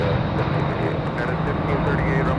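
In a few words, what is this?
jet airliner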